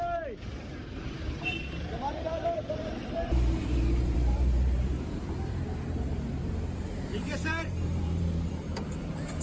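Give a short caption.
Bus stand din: diesel bus engines running.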